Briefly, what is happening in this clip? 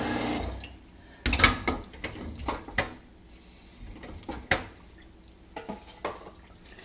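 Metal espresso tools being handled: sharp clinks and knocks as a leveling tamper and portafilter are lifted and set down.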